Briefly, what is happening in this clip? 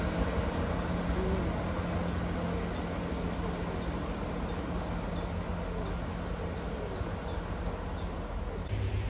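Northern Class 158 and Class 156 diesel multiple units pulling away, their engine drone fading slowly.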